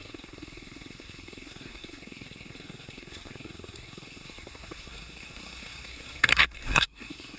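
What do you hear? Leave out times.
Dirt bike engine running as it rides a wooded trail.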